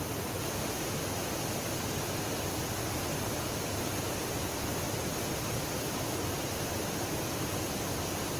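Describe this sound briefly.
Waterfall and the white-water rapids below it rushing over boulders: a steady, loud, unbroken rush of falling water.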